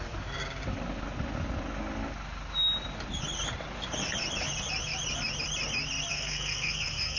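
Short-wheelbase Land Rover Defender's engine running at low revs as it crawls across a steep, rutted slope. A high, wavering squeal sits over it from about halfway through.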